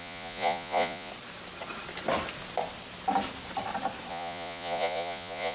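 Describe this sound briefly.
Small hand tools clicking and tapping against the metal of an old radio chassis as an RF coil is unfastened for removal.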